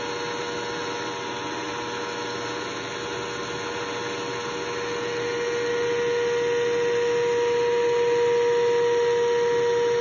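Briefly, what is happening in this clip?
Vacuum cleaner running steadily through its hose and round brush nozzle as it sucks small foam beads off a carpet, with a steady motor whine.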